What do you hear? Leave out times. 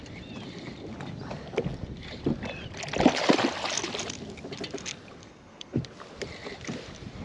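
Wind on the microphone and water lapping against a bass boat, with scattered light knocks and splashes.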